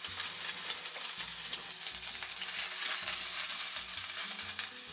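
Entrecôte steak searing in ghee in a very hot pan on high heat: a steady, loud sizzle full of fine crackles and spits, the sound of the meat browning hard (the Maillard stage).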